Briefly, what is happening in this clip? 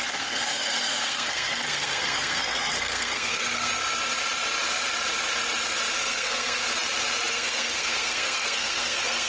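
Reciprocating saw (Sawzall) with a fresh blade running steadily as it cuts into a wooden bulkhead.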